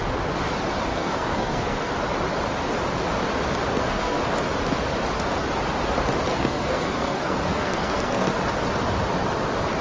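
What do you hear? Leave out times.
Heavy rain falling in a steady, dense hiss that does not let up.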